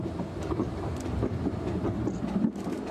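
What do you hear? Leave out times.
Narrow-gauge (2 ft) passenger train running along the track: a steady rumble from the coach wheels on the rails, with many small clicks as they pass over rail joints and points.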